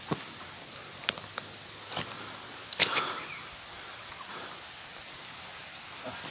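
Irregular footsteps and leaf rustling on a forest trail, a few sharp snaps and knocks among them, over a steady high insect drone.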